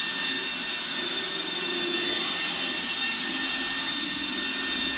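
iRobot Roomba 866 robot vacuum cleaning a hard laminate floor: a steady hiss of its suction fan and brushes, with a high-pitched whine running through it.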